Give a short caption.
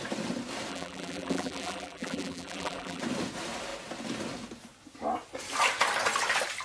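Fried dough balls (Mutzenmandeln) being tossed by hand in sugar in a ceramic bowl: a continuous gritty rustling, with small ticks of the pastries knocking against each other and the bowl.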